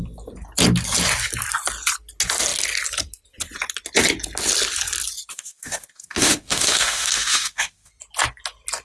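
Glossy slime being squeezed, stretched and folded by hand, giving sticky crackling squelches and sharp clicks in irregular bursts with short pauses between them.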